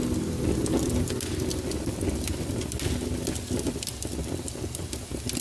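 Wood fire crackling in a fireplace: irregular sharp pops over a soft hiss, growing quieter toward the end.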